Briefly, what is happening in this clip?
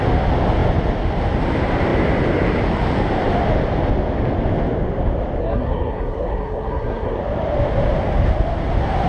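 Loud, steady wind rushing over a GoPro microphone on a tandem paraglider in flight, with a faint wavering whistle at times.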